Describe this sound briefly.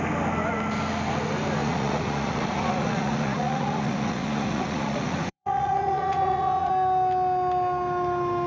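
A John Deere farm tractor's engine running steadily as it drives past, with crowd voices over it. After a cut, a fire truck's siren sounds one long tone that slowly falls in pitch.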